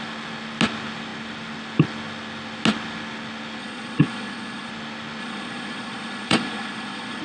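Computer mouse clicking: five single clicks, spaced about one to two seconds apart, over a faint steady hum.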